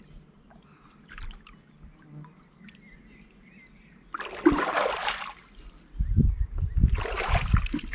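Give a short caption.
Water splashing and trickling.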